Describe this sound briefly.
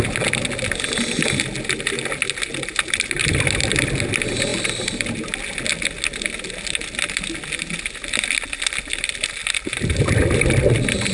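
Underwater sound through a camera housing: a steady scatter of sharp clicks and crackles.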